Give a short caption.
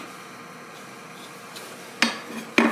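Steel hammer striking a rusty old knife held at a bench vise, knocking the old handle off the tang. The blows come in quick runs of several sharp strikes with short pauses between, ending in a couple of single blows.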